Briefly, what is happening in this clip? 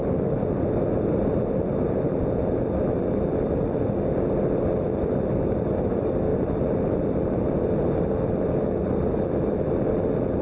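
Weight-shift microlight trike in steady flight: its engine and pusher propeller drone evenly throughout, with wind rushing over the microphone.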